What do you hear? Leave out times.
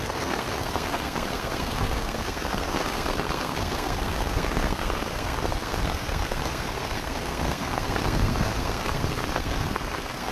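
Heavy rain falling steadily, a dense even hiss, with an uneven low rumble underneath.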